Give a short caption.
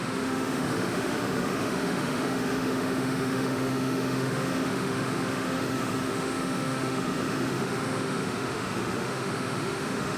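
Hitachi Zaxis 280 LC excavator's diesel engine running steadily, on its first run after a major repair.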